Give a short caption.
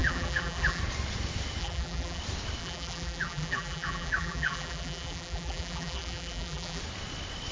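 Outdoor wildlife ambience.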